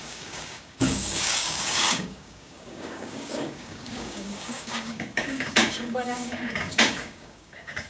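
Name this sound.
steam iron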